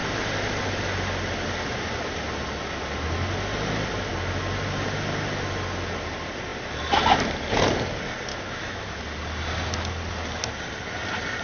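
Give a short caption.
Inside a Cessna 152's cabin, its four-cylinder Lycoming engine runs at low power under steady airflow noise.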